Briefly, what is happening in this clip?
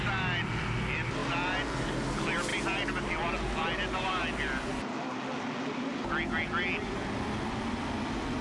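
An SK Modified's carbureted V8 race engine heard from on board.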